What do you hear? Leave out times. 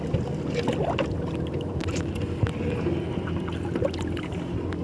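Water lapping against a wooden outrigger boat's hull, with scattered light knocks and rubbing as the rope to a fish trap is hauled in by hand over the side.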